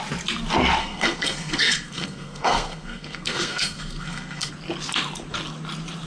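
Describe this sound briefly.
Close chewing and crunching of mouthfuls of papaya salad: irregular crunches and wet mouth clicks, coming and going throughout.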